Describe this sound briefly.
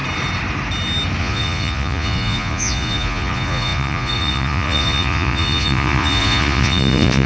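Reversing alarm on a container semi-trailer truck backing up, beeping in a high tone at an even, repeating rhythm over the low sound of the truck's diesel engine.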